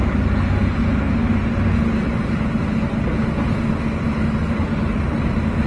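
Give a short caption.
Volvo B9SALF articulated bus heard from inside the cabin while driving: its Volvo D9B six-cylinder diesel engine, coupled to a Voith automatic gearbox, runs with a steady drone and a deep rumble that shifts with the load.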